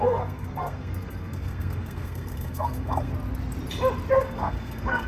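A dog barking in short, sharp yips in small bunches: a few right at the start, two around three seconds in, and a quicker cluster between four and five seconds in. A steady low city traffic rumble runs underneath.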